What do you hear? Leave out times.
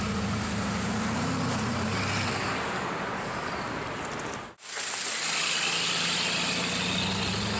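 Bugatti Veyron's quad-turbo W16 engine accelerating hard through a sports exhaust amid street traffic: three swells of engine note rising in pitch.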